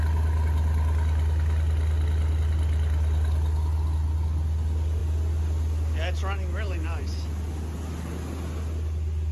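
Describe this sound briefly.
Chevy 350 V8 of a 1976 Corvette idling steadily on freshly installed spark plugs.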